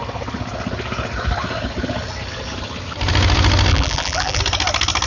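Vintage tractor engine running with an even firing beat, then revved hard about three seconds in and held louder near the end.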